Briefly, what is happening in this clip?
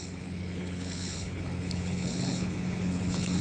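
A motor running steadily, a low hum that grows a little louder.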